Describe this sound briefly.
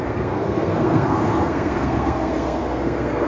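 Renfe Class 446 electric commuter train approaching along the line.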